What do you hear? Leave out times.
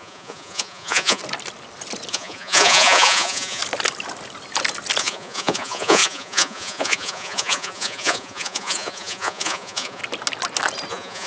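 Water lapping and sloshing against a kayak's hull, with scattered small knocks and clicks, and two louder splashes.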